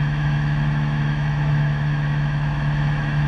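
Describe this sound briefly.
Cessna 172's piston engine and propeller running steadily in flight, heard from inside the cabin: a loud, even low hum that holds one pitch throughout.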